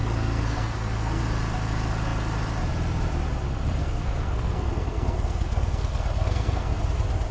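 Harley-Davidson V-twin motorcycle engine running under way. About two and a half seconds in its note drops to a lower, pulsing beat as the bike slows.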